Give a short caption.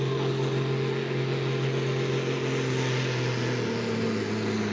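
Fendt pulling tractor's diesel engine running steadily at high revs under full load as it drags a weighted pulling sled.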